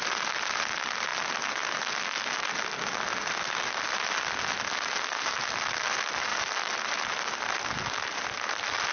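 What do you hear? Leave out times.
Heavy rain falling.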